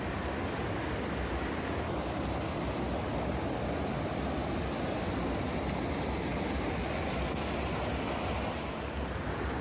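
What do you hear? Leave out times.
Waterfall and cascading creek water rushing, steady throughout.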